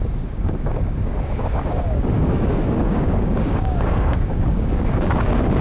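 Strong wind buffeting the phone's microphone, over steady surf breaking on a sandy shore.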